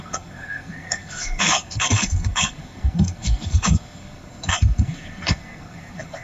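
Typing on a computer keyboard: faint, irregular clusters of key clicks with soft low knocks as keys are struck.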